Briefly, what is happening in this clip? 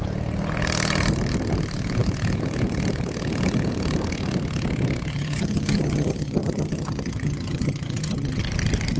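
Legal Eagle ultralight's half-VW engine running steadily as the plane lands and rolls along the runway.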